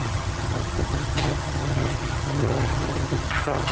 room window, Gojo Guest House Annex, Kyoto - wooden corridor, rainy night
steps and drops